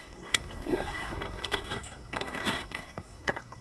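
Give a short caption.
Metal poles of a folding camp frame clicking and clattering as they are pulled from a fabric carry bag and fitted together, with some rustling of the bag. Insects chirp steadily in the background.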